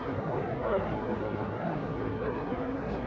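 Indistinct voices of several people talking in the background over a steady, low, even hum, in a large hangar bay.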